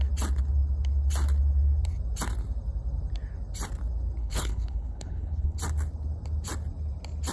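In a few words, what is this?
ferro rod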